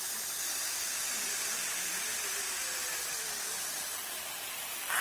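Small mountain stream running over rocks: a steady hiss of flowing water. A brief, louder sound cuts in near the end.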